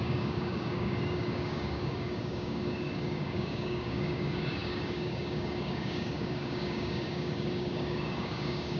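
Airbus A320-232's twin IAE V2500 turbofan engines running at low taxi power as the airliner taxis, a steady drone with a constant hum that does not change.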